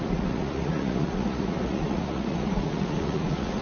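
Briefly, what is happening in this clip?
Steady drone of a cargo ship's running machinery, with a constant low hum.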